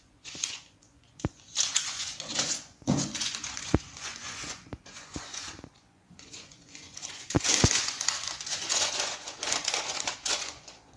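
Sheet of baking paper rustling and crinkling in short, faint stretches as it is folded and creased by hand, with a few sharp ticks among them.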